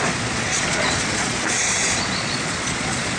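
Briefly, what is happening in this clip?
A cane corso and a presa canario play-fighting on gravel: faint scuffling and scattered clicks of paws on the stony ground.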